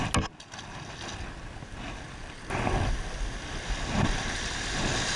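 Shallow ocean surf washing around a wading angler, with one sharp knock about half a second in; the wash of water grows louder about three seconds in.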